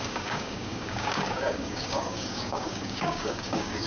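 Frozen chicken fried rice sizzling in a hot wok while a spatula stirs it, with short scrapes and clicks of the spatula against the pan scattered through the steady sizzle.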